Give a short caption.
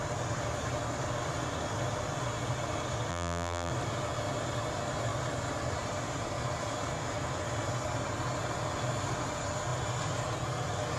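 Gas soldering torch burning steadily with a loud, even noise as its flame heats a silver vase to red heat for silver-soldering a wire rim.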